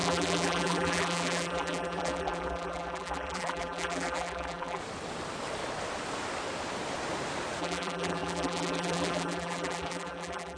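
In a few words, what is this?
ocean waves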